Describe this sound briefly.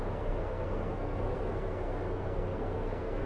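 A low, steady droning rumble made of many held tones.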